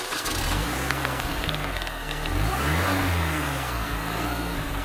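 Car engine running, revving up about halfway through and easing back down.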